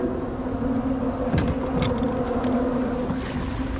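Boat engine running at a steady, droning pitch, with a few light clicks over it.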